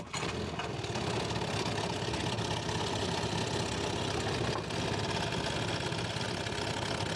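Small Lombardini boat engine running loudly and steadily close to the microphone. The sound comes in abruptly a fraction of a second in.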